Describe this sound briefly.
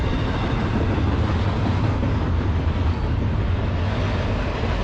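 Norfolk Southern double-stack intermodal freight train's cars rolling past on steel wheels and rails: a loud, steady running noise that is heaviest in the low end.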